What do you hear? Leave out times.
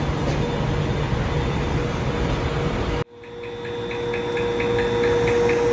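Steady machinery hum of a sleeper train standing at a station platform, a few held tones over a constant hiss.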